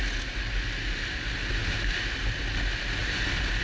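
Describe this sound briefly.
Drift trike rolling downhill on asphalt, its hard plastic rear-wheel sleeves sliding and hissing over the road surface, with wind rumbling on the microphone.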